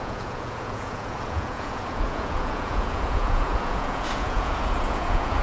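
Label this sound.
vehicle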